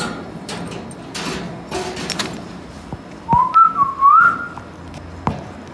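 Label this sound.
parrot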